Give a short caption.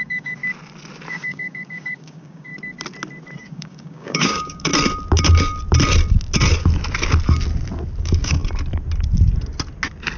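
Handheld metal-detecting pinpointer beeping in short pulses at one high pitch.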